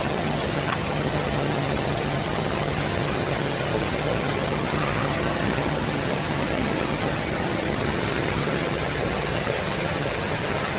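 Steady rushing noise of falling water, even and unbroken throughout, with a faint steady high tone above it.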